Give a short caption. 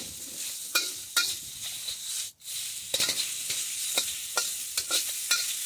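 Diced food sizzling in a hot wok while a metal wok spatula scrapes and turns it, with frequent clicks and scrapes of the spatula against the pan.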